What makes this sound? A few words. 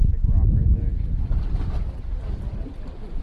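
wind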